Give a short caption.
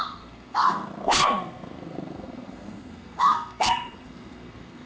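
Poodle barking: about a dozen short, sharp barks at irregular intervals, several coming in quick pairs.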